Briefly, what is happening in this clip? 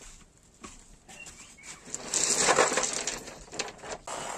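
Ballast stones clattering and scraping in a metal wheelbarrow as they are handled by hand.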